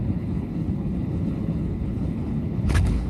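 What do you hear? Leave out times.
Steady low rumble inside a jet airliner's cabin during landing.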